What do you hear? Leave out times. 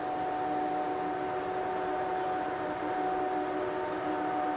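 Steady machinery hum with several held tones from an EF63 electric locomotive standing at the platform.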